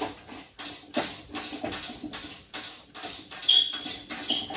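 Light clicks and scraping of hands working the back of a handheld spotlight to pull its globe (bulb) holder out, with a few short high squeaks near the end.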